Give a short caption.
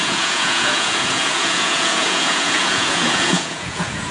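Steam tank locomotive No. 4270, a GWR 42xx 2-8-0T, running slowly past with steam hissing.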